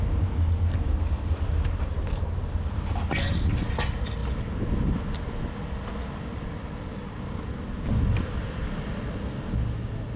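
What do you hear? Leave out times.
Outdoor street ambience.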